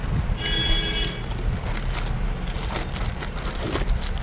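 Paper parcel packaging being handled and opened: rustling and crackling throughout, with a brief high-pitched tone about half a second in.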